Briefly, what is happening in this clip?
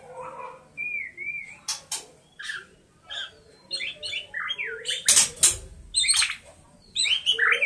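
White-rumped shama singing a varied run of short whistled notes that slide up and down.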